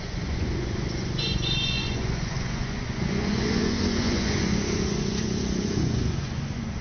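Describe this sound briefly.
Motor traffic heard from a small vehicle moving through congested city traffic: a steady engine and road rumble.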